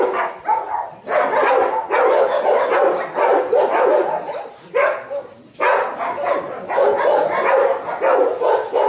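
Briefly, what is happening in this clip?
Several dogs barking.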